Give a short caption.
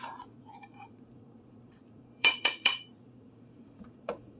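Metal fork clinking and scraping against a ceramic mug as bread cubes are stirred into beaten egg and milk, in irregular bursts of a few clinks with short pauses between.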